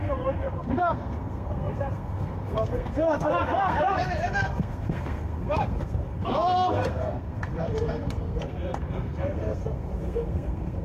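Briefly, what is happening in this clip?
Footballers shouting to one another across a small-sided artificial-turf pitch. There are a handful of short calls.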